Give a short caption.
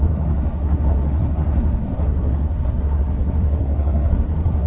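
Isuzu Gala III coach's 12PE1 V12 diesel engine running at a steady, unchanging speed, heard from on board the bus. A deep, even drone.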